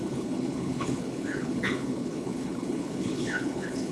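Steady low rumble of an NJ Transit train running along the rails, heard from inside the car, with a few short high chirps about halfway through and again near the end.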